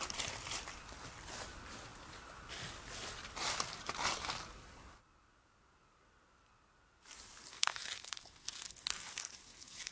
Sound effects > Human sounds and actions
walking very slow
Very slow walking in the forest
forest, slow, walk, walking